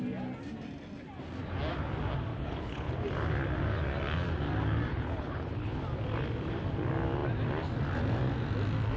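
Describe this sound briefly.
Dirt-bike engines running, with several rising revs, over indistinct voices.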